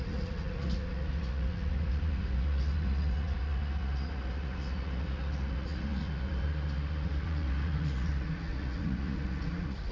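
Cabin noise of a MAZ-105 articulated diesel city bus under way: a loud, low engine drone with a steady whine above it and road rumble. The drone eases slightly near the end.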